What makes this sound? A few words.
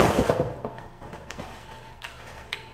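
paper napkin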